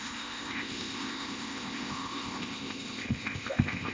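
Water gurgling and bubbling as it floods into the cabin of a sinking car, with one sharp knock about three seconds in.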